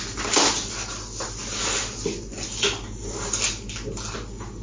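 Cardboard box being opened by hand: one sharp snap of tape or a flap about half a second in, then faint rustling and handling of the packaging over a steady low hum.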